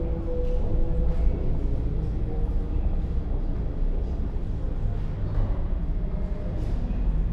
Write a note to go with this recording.
Ten minute meditation in St Marys Minster Church. Parishioners chat as they leave the eucharist service, a till bleeps as Christmas cards are sold for charity on one side of the nave. On the other side, tea and biscuits are offered to visitors (Spaced pair of Sennheiser 8020s with SD MixPre6).